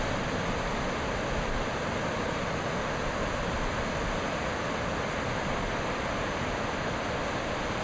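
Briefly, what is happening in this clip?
Ocean surf breaking on a flat sandy beach, a steady even wash of noise.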